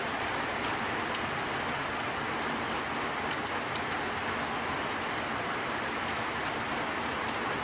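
Heavy rain falling in a steady hiss, with scattered sharp ticks of things striking.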